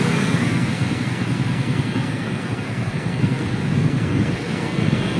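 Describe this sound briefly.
Road traffic passing: a steady wash of car and motorbike noise, with a few short clicks.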